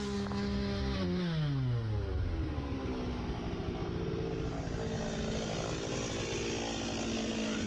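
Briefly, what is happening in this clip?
Two-stroke chainsaw held at high revs.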